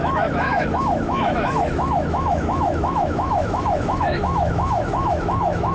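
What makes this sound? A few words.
siren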